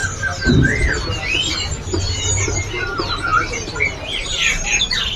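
Many caged songbirds chirping and whistling at once, in short overlapping calls that rise and fall. There is a brief low knock a little under half a second in.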